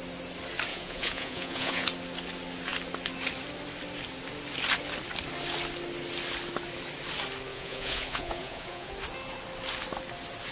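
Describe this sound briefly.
Steady, unbroken high-pitched drone of forest insects, with a few faint scattered clicks over it.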